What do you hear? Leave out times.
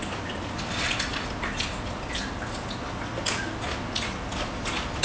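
Wet chewing and lip smacks of people eating rice and dal, with the soft squish of rice mixed by hand: a string of irregular small clicks.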